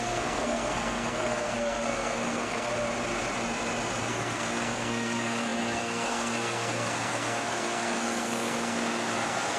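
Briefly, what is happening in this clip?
A CPTM Série 8500 electric commuter train pulls into the platform and brakes to a stop, with a whine that falls in pitch as it slows. A steady low electrical hum from the trains runs underneath.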